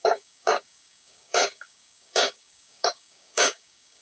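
Hammer blows driving a new ball bearing into a Hero Splendor Plus motorcycle's front wheel hub: seven sharp metal knocks, quick at first, then slower, with some of the later blows the loudest.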